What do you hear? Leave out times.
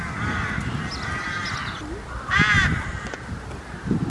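A colony of rooks cawing at their rookery, many calls overlapping in a continuous chorus, with a low rumble underneath that swells at times.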